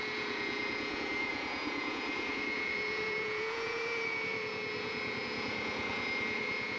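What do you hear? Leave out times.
Handheld electric belt sander running steadily with a high motor whine, wavering slightly in pitch as it is pushed back and forth with the grain across a hardwood cutting board for rough sanding.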